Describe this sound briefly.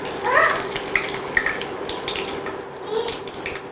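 Batter-coated paneer cubes deep-frying in hot oil: a steady sizzle and bubbling, with light clicks of a metal slotted spoon against the steel pan as the cubes are lifted out.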